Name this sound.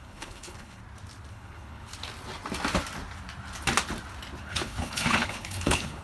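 footsteps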